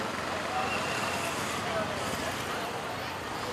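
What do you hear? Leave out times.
Outdoor crowd hubbub: many voices talking over one another over a steady street background noise.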